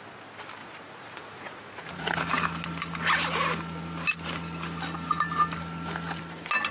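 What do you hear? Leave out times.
Camp cookware and gear being handled.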